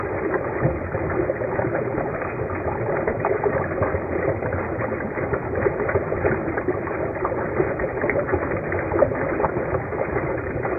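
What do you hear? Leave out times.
Shallow spring water trickling over rocks and leaf litter, a faint, steady babble.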